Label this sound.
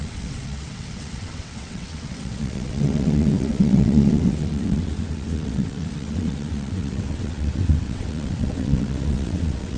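thunderstorm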